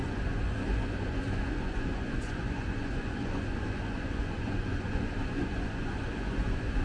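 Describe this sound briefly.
Steady low hum of indoor ventilation, with a few faint clicks of a fork against a food box.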